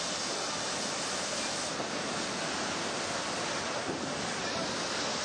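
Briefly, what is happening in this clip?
Steam-powered sawmill machinery running.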